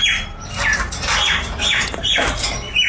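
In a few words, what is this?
parakeet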